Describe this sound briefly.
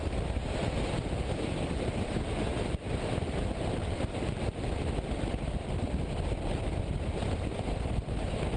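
Steady wind rush over a camera mounted on the outside of a City-EL, a small single-seat electric three-wheeler, mixed with road noise from its tyres on a wet road while it drives along at steady speed.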